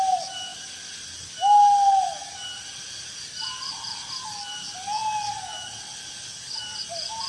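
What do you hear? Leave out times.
Owls calling.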